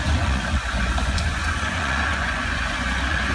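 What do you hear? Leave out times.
Mitsubishi Pajero Sport SUV driving slowly over grassy off-road ground.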